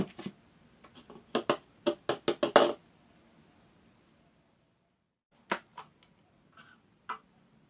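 Plastic takeaway cup handled on a table: a quick series of sharp knocks as it is set down and moved, then a few lighter clicks as a clear plastic lid is pressed onto it.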